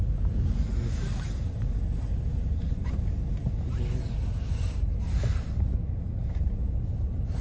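Steady low rumble with a hiss that swells and fades: wind and handling noise on a handheld phone microphone.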